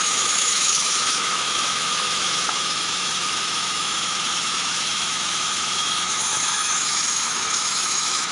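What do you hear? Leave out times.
Band saw running steadily with a constant whine, its blade cutting through short blocks of wood.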